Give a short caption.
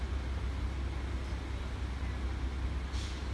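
Steady low rumble of idling trucks and road traffic.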